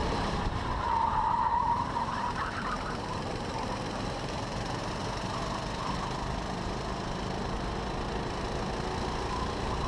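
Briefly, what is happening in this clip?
Racing kart engine heard from on board, its pitch rising and falling as the driver brakes and accelerates through the corners, with steady wind noise.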